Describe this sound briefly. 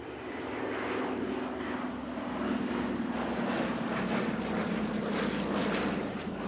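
Douglas C-47 Skytrain (DC-3) flying a low pass, its twin Pratt & Whitney R-1830 Twin Wasp radial engines and propellers droning.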